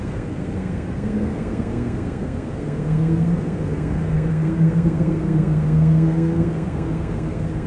ambience shore village
Ambience. Some seabirds, the shore and a distant road with a passing truck and motorbikes. Captured on a hill nearby coast and village with zoom H4n. Normalized/render in Reaper.
field-recording, coast, ambience, traffic